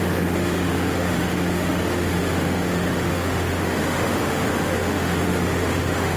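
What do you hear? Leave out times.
A DHC-3 Turbine Otter's GE H80 turboprop engine and propeller in flight, heard inside the cockpit: a loud, steady low drone with no change in power.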